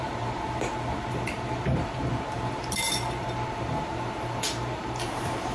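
A few light knocks and clinks of dishes and utensils on a table, about a second apart, the one about two and a half seconds in ringing briefly. A faint steady hum lies under them.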